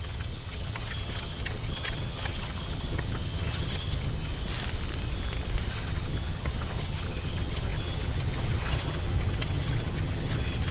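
A steady chorus of night insects, a continuous high trilling that does not let up, over a low rumble.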